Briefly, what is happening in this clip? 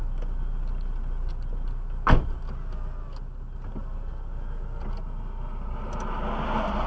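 Steady low rumble of a car in motion.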